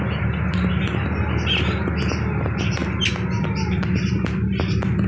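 Small birds chirping in short, scattered high calls, with a few sharp ticks, over a steady low hum.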